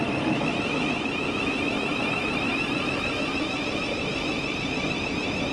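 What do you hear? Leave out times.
Thameslink Class 700 electric multiple unit running through the station.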